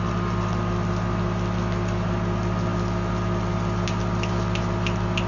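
Steady machine hum with several pitches held throughout, and a few light clicks between about four and five and a half seconds in from a knife scraping the charred skin of a singed sheep's head and trotters.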